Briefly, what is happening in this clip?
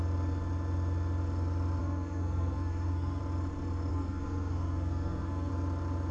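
Kubota BX25 subcompact tractor's three-cylinder diesel engine running steadily.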